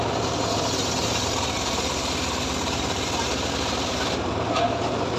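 Homemade circular log saw (srekel) cutting lengthwise through a teak log with a loud, steady, rasping hiss. Near the end the rasp thins out and gives way to a steady pitched tone that rises briefly and then holds: the saw's engine and blade running with the cut easing off.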